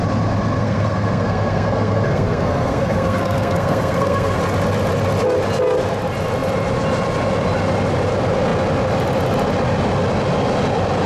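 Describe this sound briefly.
Freight train of covered hopper cars rolling across a steel girder railway bridge: a steady rumble and clatter of wheels and cars.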